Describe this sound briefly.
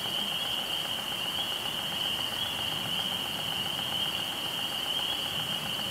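A steady, high-pitched chorus of chirping insects that goes on without a break.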